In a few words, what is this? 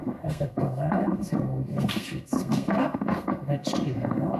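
voice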